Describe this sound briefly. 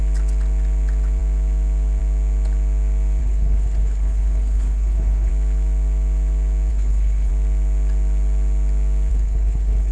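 Steady electrical mains hum, a low drone with a ladder of overtones above it, with a few faint clicks now and then.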